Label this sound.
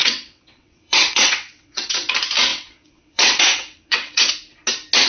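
torque wrench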